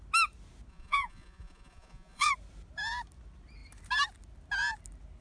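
Young Australian magpie calling close by: six short squawks in three pairs, each arching briefly up and then falling in pitch.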